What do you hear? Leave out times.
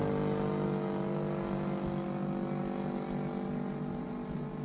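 Engine of a radio-controlled Seagull Models Nieuport 28 biplane running at a steady, unchanging throttle as the plane flies a pass.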